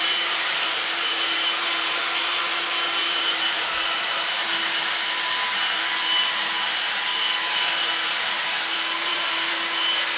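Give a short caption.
Vacuum cleaner running steadily, with a constant motor whine over an even rushing noise, its nozzle passed over a cat's fur to groom it.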